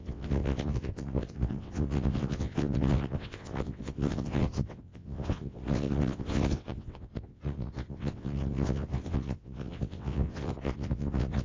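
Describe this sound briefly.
Clear plastic bags crinkled and rubbed directly against the microphones: a dense, close-up crackling rustle with a low rumble from the handling.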